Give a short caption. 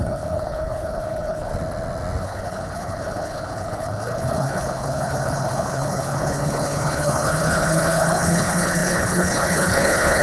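Gaui NX4 radio-controlled helicopter spooling up on the ground: its rotor and drive whine rises steadily in pitch and grows louder.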